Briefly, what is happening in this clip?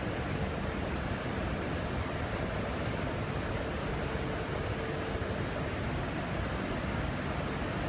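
Running flour-mill machinery: a loud, steady noise from fans, air ducting and milling machines.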